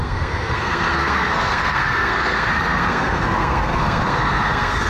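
SNCB electric multiple-unit passenger train passing close at speed: a rushing of wheels on rail that swells about a second in and holds.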